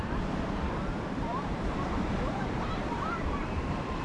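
Steady surf breaking on a sandy beach, with wind buffeting the microphone as a low rumble. Faint distant voices of people call out over it now and then.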